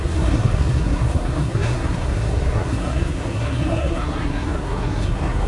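Steady low rumble of street traffic with a constant hum running through it, and faint voices in the background.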